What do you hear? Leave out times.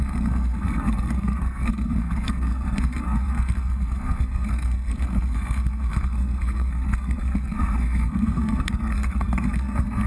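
Mountain bike rolling fast over a frozen, crunchy dirt trail, heard through a GoPro as a steady low rumble of tyre noise and wind buffeting on the microphone, with scattered small knocks from the rough ground.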